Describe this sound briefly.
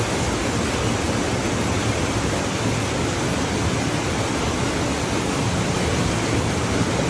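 Waterfall cascading over rocks: a steady, unbroken rush of water.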